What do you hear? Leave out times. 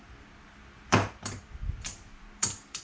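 Casino chips clicking as they are picked up, moved and stacked on a felt craps layout: about eight sharp separate clicks.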